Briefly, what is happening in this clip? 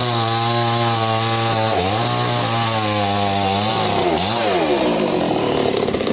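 Stihl chainsaw running and revving up and down over and over as it cuts into a fallen coconut trunk.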